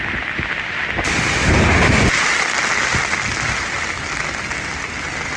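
Heavy typhoon rain pouring down onto pavement and trees, a steady rushing hiss, with a loud louder rush of wind about one and a half seconds in.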